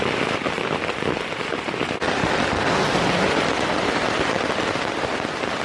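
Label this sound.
rain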